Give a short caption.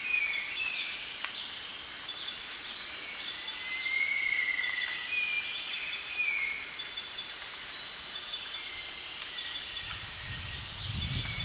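Forest ambience: a steady high-pitched drone of insects with birds chirping now and then.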